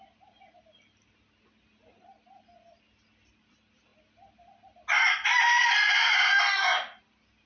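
A white rooster gives a few soft, low clucks, then crows once: a loud cock-a-doodle-doo of about two seconds, starting about four and a half seconds in.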